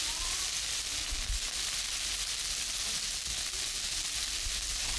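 Chopped chilies, garlic and flaked mackerel sizzling in oil in a steel wok: a steady, even hiss.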